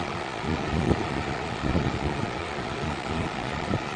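The last low note of the karaoke backing track fades out in the first moment, leaving a faint, uneven low rumble of microphone noise from a handheld phone.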